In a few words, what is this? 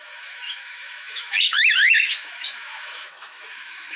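cockatiel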